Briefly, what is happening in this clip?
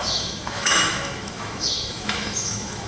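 Light clicks and knocks of an electric hand mixer being picked up and positioned over a glass mixing bowl.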